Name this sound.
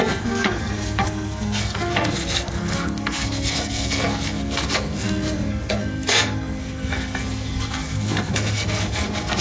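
pizza peel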